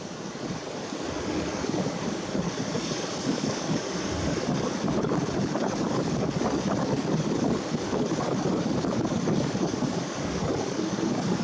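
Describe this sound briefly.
EP09 electric locomotive hauling a passenger train as it pulls away and passes close by. The locomotive's motor whine rises in pitch as it speeds up.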